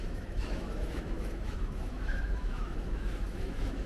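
Footsteps on a hard terminal floor, about two a second, over a steady low rumble, with faint voices of other travellers.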